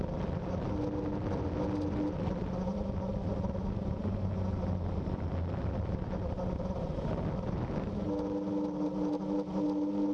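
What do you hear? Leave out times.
Blade 350QX quadcopter's electric motors and propellers buzzing steadily, heard from the camera mounted on the drone.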